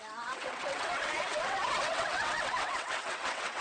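Water from a hose splashing onto a basket of snails as hands stir and rinse them, rising to a loud, steady splash about half a second in. Several voices chatter over it.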